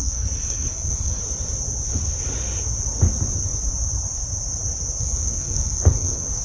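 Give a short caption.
A steady, high-pitched drone of an insect chorus, over a low rumble.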